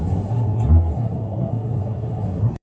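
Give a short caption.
Steady low rumble of a Class 390 Pendolino electric train running on the track, heard from inside the carriage as it comes into the station.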